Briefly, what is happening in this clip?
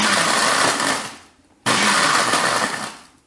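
Countertop blender run on its pulse setting, chopping maisena biscuits into crumbs: three short pulses, each starting suddenly and winding down before the next.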